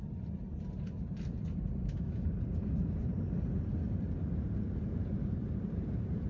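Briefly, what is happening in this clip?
Jet airliner's engines spooling up for takeoff, heard from inside the cabin.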